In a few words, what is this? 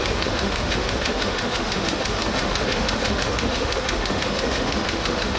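engine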